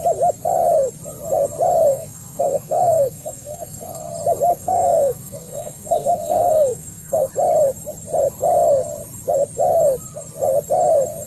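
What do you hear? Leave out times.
Spotted dove cooing over and over, a long series of low, rounded coos in short phrases with brief pauses between them.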